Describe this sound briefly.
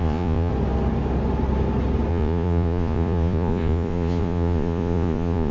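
Bus drivetrain heard from inside the passenger cabin while the bus is on the move: a steady low engine rumble, with ZF gearbox and cooling-fan ('hoover') whines that slowly rise and fall in pitch.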